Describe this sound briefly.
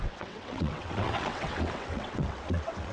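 Shallow river rapids rushing around a kayak, with irregular splashes and low thumps.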